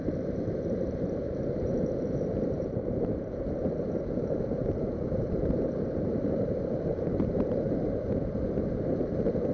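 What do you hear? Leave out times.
Wind buffeting the microphone on a moving motorcycle, a loud steady rumble mixed with engine and road noise.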